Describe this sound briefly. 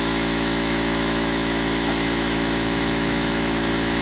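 Small electric air compressor, its pump mounted on a horizontal tank, running steadily at one even pitch with a hiss over it.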